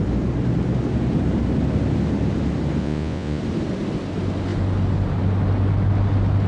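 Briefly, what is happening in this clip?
Mercedes G-Class SUV wading through a shallow water crossing: a steady low engine hum under the rush and splash of water thrown off its wheels.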